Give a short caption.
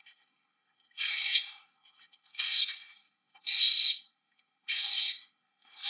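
Otter calling.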